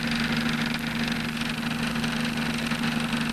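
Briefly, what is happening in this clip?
Steady low mechanical hum with an even hiss over it, unchanging throughout.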